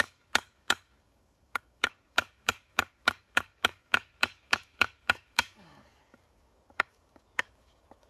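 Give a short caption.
A wooden baton knocking on a hatchet over and over, driving the head tight onto a freshly carved green-wood handle.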